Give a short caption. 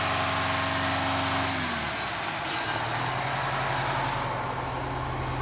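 Oshkosh M977 HEMTT's Detroit Diesel 8V92TA two-stroke V8 diesel running.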